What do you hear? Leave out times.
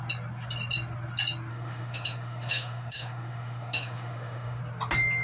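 Metal fork clinking and scraping on ceramic plates, with small scattered clicks of eating.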